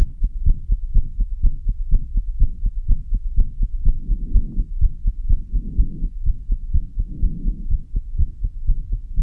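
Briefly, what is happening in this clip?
A person's fast heartbeat after half an hour of stair running.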